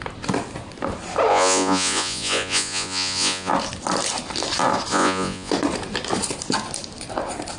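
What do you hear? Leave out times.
Plastic shrink wrap on a product box crinkling and tearing as it is snipped with scissors and pulled off by hand.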